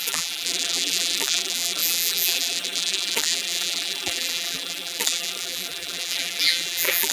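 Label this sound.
knocking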